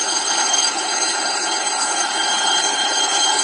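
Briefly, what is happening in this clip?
Spindle of a home-built CNC router milling a pocket in white-faced chipboard, with a vacuum cleaner nozzle sucking up the chips beside the cutter. A steady whine with several high tones.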